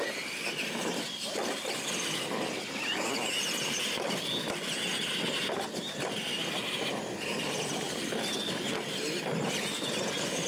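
Radio-controlled monster trucks racing over dirt and ramps: a high whine from their electric motors and gearing, with scattered knocks and clatter as the trucks land and bounce.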